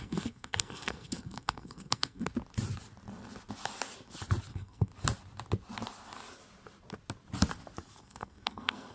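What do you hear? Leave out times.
A5 copy paper being folded and creased by hand against a table: crinkling rustles and scratchy scrapes as fingers press and run along the fold, with many sharp little clicks throughout.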